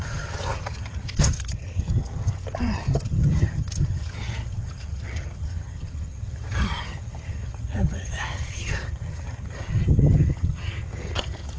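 A climber breathing hard while scrambling up loose, shattered rock, with scrapes and knocks of hands and boots on stone. A loud low rumble comes about nine and a half seconds in.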